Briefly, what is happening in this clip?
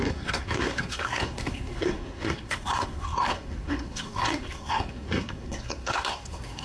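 Hard clear ice being bitten and chewed.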